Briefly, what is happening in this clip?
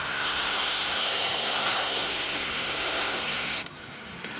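Badger Sotar 20/20 airbrush spraying paint.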